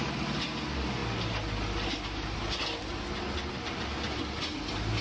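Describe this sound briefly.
Diesel engines of asphalt-paving machinery running, with a Bobcat S130 skid-steer loader revving up and down as it works.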